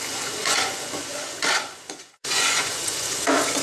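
Spatula scraping and stirring fried paneer cubes and chopped vegetables in a frying pan over a light sizzle, with a few separate scrapes, the loudest about three seconds in. The sound drops out for a moment just past halfway.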